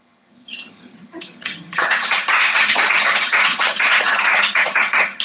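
Audience applauding: a few scattered claps at first, then full clapping from about one and a half seconds in that dies away near the end.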